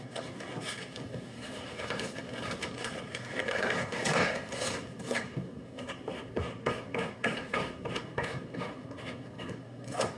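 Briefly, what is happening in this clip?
Irregular clicks, clanks and rattles of metal parts on a small Central Machinery bench belt sander being handled while the machine is opened and a new sanding belt is fitted after the old one broke. The sander's motor is not running.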